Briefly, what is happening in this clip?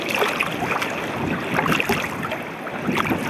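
Sneakers sloshing and splashing through shallow seawater over rock, with a continuous wash of water that swells and falls throughout.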